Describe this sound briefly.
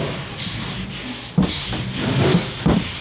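Foam applicator pad rubbed over the leather headrest of a car seat wet with cleaner: a run of uneven scuffing strokes, each starting with a short sharp scrape.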